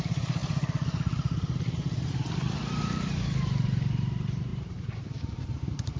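Motorcycle engines running at low speed as the bikes ride past, a steady low engine beat that gets louder around three seconds in.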